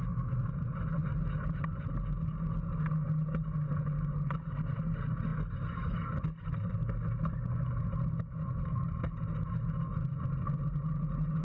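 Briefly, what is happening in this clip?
Small electric Power Racing Series car running at speed, heard from a camera mounted on it: a steady low drone from its motor and drivetrain with road and wind noise, the pitch wavering slightly through the laps.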